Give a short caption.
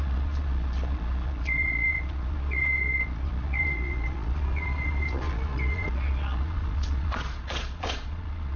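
Heavy truck's diesel engine running steadily under load as a crane holds a framed wall, with occasional sharp knocks from work on the framing.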